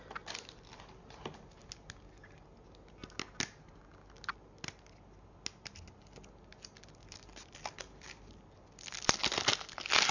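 Thin plastic wrapping crinkling and tearing as a deck of playing cards is unwrapped, with scattered light clicks of cards being handled. The crinkling is loudest in a dense stretch near the end.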